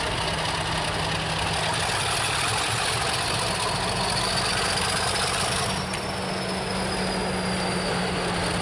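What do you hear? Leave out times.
British Rail Class 50 diesel locomotive, with its English Electric 16-cylinder engine working, approaching with a train of coaches and getting steadily louder.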